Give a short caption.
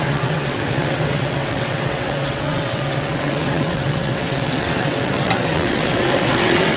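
Steady background street traffic with a low hum and a murmur of voices.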